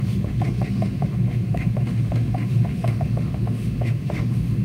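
A pen writing on paper: quick short scratching strokes, several a second, over a steady low hum.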